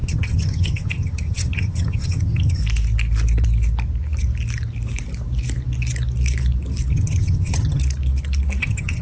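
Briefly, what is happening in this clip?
Siamese cat licking salmon puree from a squeeze-up treat tube: quick, wet smacking and lapping clicks right through.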